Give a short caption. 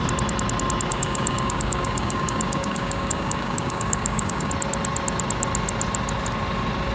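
Iwasaki's grass cicada (Mogannia minuta), Japan's smallest cicada, singing.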